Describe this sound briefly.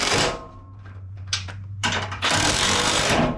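Ridgid cordless impact driver hammering the bumper's mounting bolts in four bursts.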